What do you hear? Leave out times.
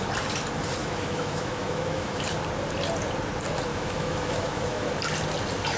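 River water trickling over a shallow, stony riffle, an even rushing hiss broken by a handful of brief splashes.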